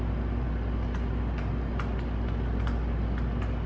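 Typing on a laptop keyboard: short, irregular keystroke clicks, a few a second, over a steady low hum.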